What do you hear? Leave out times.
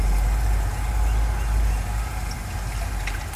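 Spinning reel being cranked to bring in a hard-fighting bluegill, over a steady low rumble.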